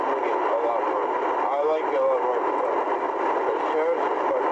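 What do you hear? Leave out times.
Steady, loud hiss from a police car's back-seat camera recording, with faint, unintelligible speech underneath.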